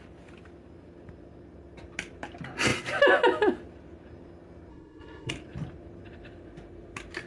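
A cat meows once, briefly, about two and a half seconds in, its pitch bending as it goes, with a few light clicks and taps around it.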